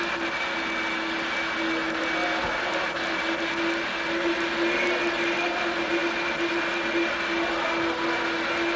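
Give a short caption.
A steady machine drone: a constant motor hum over a rushing noise, holding the same pitch and level throughout.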